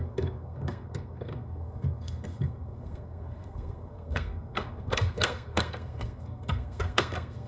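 Sharp plastic clicks and taps from handling a dog door's plastic flap and frame, coming in quick clusters and thickest in the second half. A steady low hum runs underneath.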